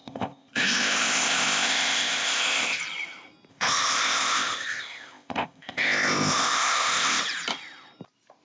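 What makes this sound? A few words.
power tool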